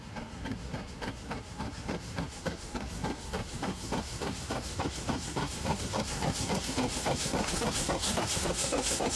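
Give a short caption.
Steam locomotive approaching and passing.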